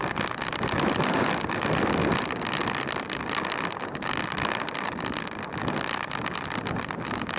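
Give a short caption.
Wind rushing over the microphone on a bicycle ridden at speed, with a steady road rumble that swells and eases slightly.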